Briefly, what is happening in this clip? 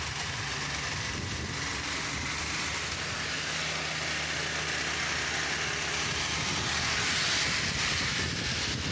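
Motorcycle engine running while riding, with a steady low rumble.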